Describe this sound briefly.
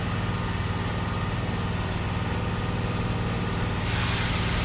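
A steady mechanical hum at an unchanging pitch, like an engine idling.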